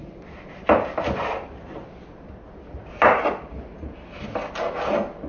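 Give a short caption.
Kitchen knife chopping vegetables on a wooden cutting board.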